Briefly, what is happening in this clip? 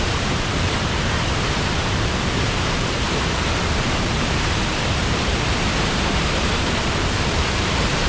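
River water pouring over a wide weir in a white-water cascade: a loud, steady rushing of water.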